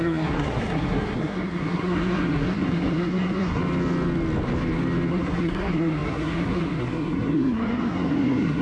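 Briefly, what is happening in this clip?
Snowmobile engine running under way, its pitch rising and falling again and again as the throttle changes.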